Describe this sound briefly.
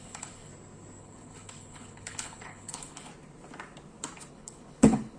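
Scattered light clicks and taps from kitchen handling, a wooden spoon in a saucepan and a small plastic soap pouch being squeezed and poured.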